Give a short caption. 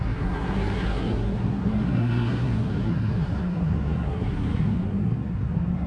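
Road traffic: cars passing on a multi-lane city street, with engine hum and tyre rumble.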